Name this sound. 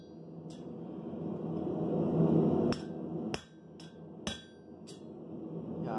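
hammer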